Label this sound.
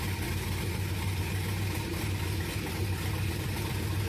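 car engine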